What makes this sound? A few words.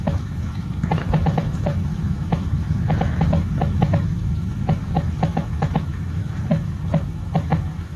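rain drips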